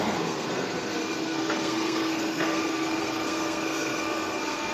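Roof sheet roll forming machine running: a steady mechanical hum, with a held tone that comes in about a second in and a couple of light clicks.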